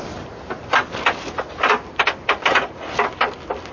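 A run of short, irregular metallic clicks and clinks as hand tools and sockets are worked against metal in the engine bay.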